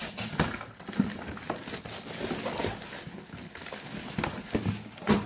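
Bubble wrap crinkling and cardboard rustling as hands pull a shoebox out of a shipping carton, with scattered clicks and light knocks of the box against the carton.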